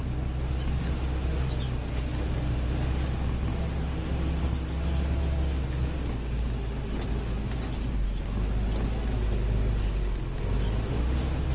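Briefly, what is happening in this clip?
Willys CJ-2A jeep's four-cylinder flathead engine running as the jeep drives, its pitch rising and falling with the throttle.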